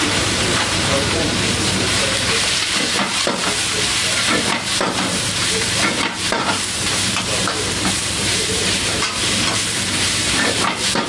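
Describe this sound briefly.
Cabbage and bean sprouts sizzling in a hot wok over a gas flame while a metal ladle tosses them, striking the wok with a series of sharp clanks.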